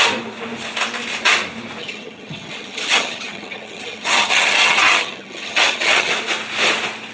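Clothing and bags being handled and searched: fabric rustling in a series of separate swishes.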